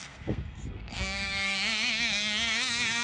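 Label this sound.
RC car engine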